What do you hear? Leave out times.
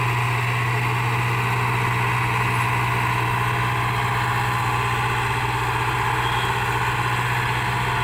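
JCB JS81 tracked excavator's diesel engine running steadily under load as the machine climbs onto a flatbed lorry, with a deep, even hum.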